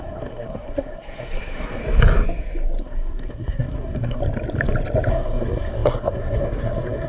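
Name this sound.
scuba regulator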